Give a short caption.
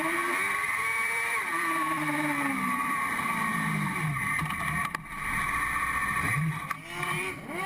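Car-cross buggy's engine heard from inside the cockpit, running hard on a dirt track.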